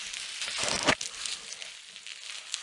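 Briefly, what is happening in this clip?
Plastic bubble wrap rustling and crinkling as it is handled and pulled out of the packing.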